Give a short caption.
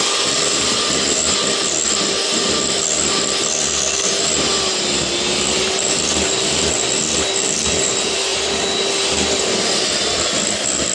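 Electric hand mixer running at full speed, its twin beaters whipping egg whites with sugar into meringue. The motor runs steadily.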